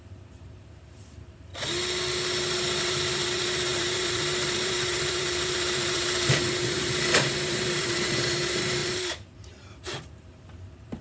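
Cordless drill boring a control-knob hole through an acoustic guitar's top. It runs at a steady speed with an even motor whine from about two seconds in until it stops about nine seconds in, with two short clicks near the end of the run.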